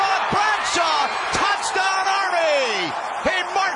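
An excited sports commentator's voice, with drawn-out, falling calls, over steady stadium crowd noise during a long touchdown run.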